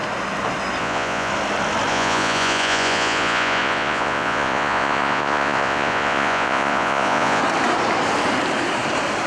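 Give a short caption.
City street traffic: cars and vans passing close by, the noise swelling each time one goes past, with the ex-Hannover streetcar running along its street tracks.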